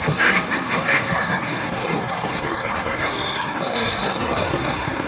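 A small songbird singing a fast run of short, high, falling notes, starting about a second in, over a duck calling briefly near the start.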